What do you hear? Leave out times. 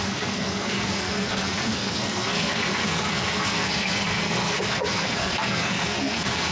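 Water running steadily from a tap during a dog's bath.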